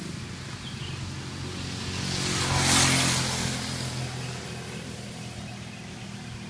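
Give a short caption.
Road traffic: a steady low engine hum, with one vehicle passing close by on the road.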